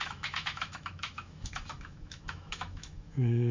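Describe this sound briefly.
Typing on a computer keyboard: bursts of quick key clicks with short pauses between.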